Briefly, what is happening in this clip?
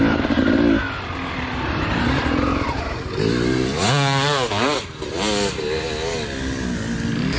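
Dirt bike engines revving, their pitch rising and falling quickly with the throttle.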